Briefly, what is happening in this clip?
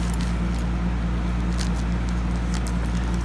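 Plastic courier pouch crinkling and crackling as it is handled and opened.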